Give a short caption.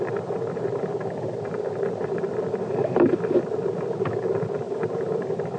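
Water bubbling steadily through the stacked percolators of a tall glass bong as smoke is drawn through it in one long, unbroken hit.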